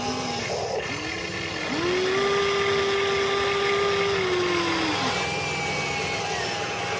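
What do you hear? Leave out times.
Electric motors of a Huina 1593 RC toy excavator whirring as it works its arm and bucket in soil.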